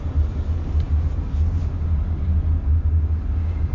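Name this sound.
car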